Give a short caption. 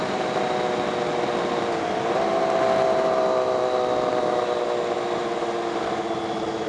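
2006 Kawasaki ZX-14 inline-four engine on the move, heard with wind rush on a helmet camera.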